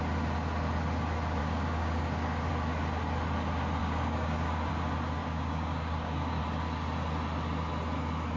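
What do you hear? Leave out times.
ER2 electric train giving off a steady low hum with even noise over it, and no clicks of wheels over rail joints.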